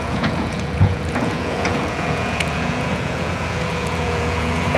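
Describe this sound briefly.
Heavy diesel mining machinery running steadily: an excavator and trucks loading coal.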